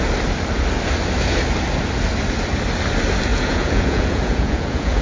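Steady wind noise on the microphone, with sea waves washing against a rocky shore.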